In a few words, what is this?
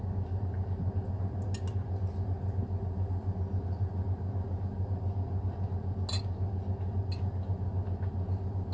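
spoon and bowl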